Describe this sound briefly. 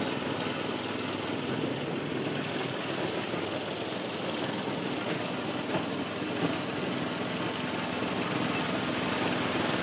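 Small gas engine of a DR Powerwagon motorized utility cart running steadily after being started, on a test run of its newly fitted fuel tank and fuel line.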